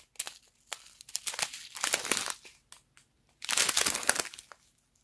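Small clear plastic zip bags of diamond-painting drills crinkling as they are handled and flipped through, in short irregular bursts, the loudest a little under three and a half seconds in.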